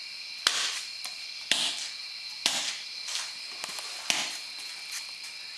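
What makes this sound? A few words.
ball impact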